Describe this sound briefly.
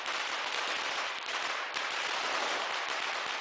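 A long string of red firecrackers burning down, a dense, continuous crackle of rapid bangs.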